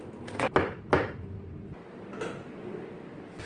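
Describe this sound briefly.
A knife chopping cabbage on a wooden cutting board, a few sharp, irregular knocks.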